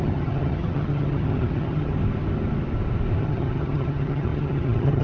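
Cabin road noise of a Tesla electric car cruising at highway speed on wet pavement: a steady, low rumble of tyres and wind with no engine note.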